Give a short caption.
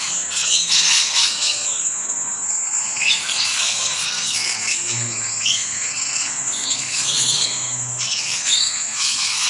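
Birds chirping in a rapid run of short, high calls.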